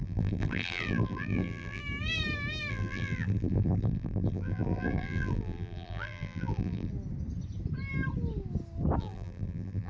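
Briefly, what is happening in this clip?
Two domestic cats meowing back and forth in about six drawn-out calls.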